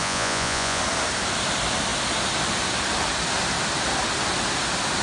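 Steady, even rush of a large waterfall's falling water.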